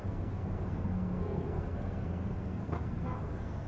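Yamaha NMAX scooter engine running steadily while riding, with a low hum under steady wind and road noise.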